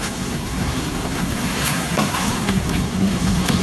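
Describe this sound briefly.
Detachable chairlift terminal machinery running.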